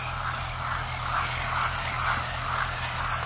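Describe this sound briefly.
Toy RC rock crawler's small electric motors and plastic gearbox whirring steadily, with a pulsing whir over a low hum, as its tyres spin and dig into sand.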